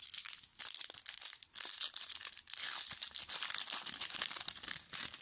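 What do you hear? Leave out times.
Foil wrapper of a Topps Big League Baseball trading-card pack crinkling and tearing as it is ripped open and the cards are slid out, a dense run of quick crackles.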